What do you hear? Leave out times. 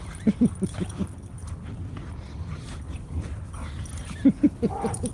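Dogs playing rough together, making short, rapid vocal sounds in two clusters.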